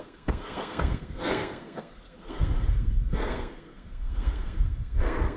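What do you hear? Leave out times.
A man's breathing and sighs close to the microphone.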